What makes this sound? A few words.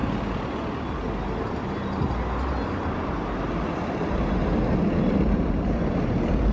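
jet engine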